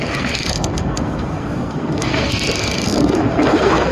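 Spinning reel being wound in with a squid on the line, giving faint clicks, over a low wash of water lapping against shoreline rocks.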